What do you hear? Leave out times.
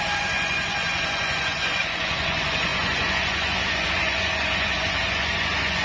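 Taiwan-made Pandan 36-inch band sawmill running and ripping a Bayur timber lengthwise: a steady mechanical hum with faint steady whining tones and the noise of the blade in the wood.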